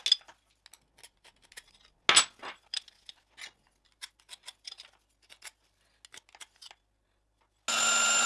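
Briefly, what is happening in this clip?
Steel parts handled and set down with scattered light clicks and taps.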